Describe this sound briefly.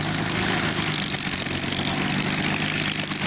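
Supermarine Spitfire's V12 piston engine running steadily at low power on the ground, propeller turning, with a deep, even drone.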